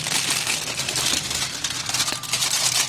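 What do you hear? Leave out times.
Aluminium foil pack crinkling and rustling in repeated bursts as fries are lifted out of it with tongs.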